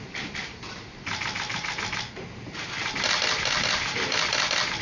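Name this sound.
camera shutter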